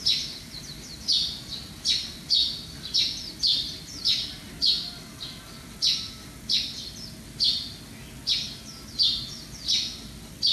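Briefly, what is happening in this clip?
A small bird chirping over and over.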